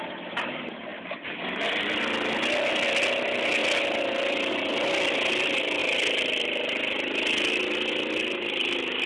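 Ford Explorer's engine running hard and revving under load as it churns through a flooded mud pit. The engine note comes up about one and a half seconds in and holds steady and loud, its pitch wavering up and down.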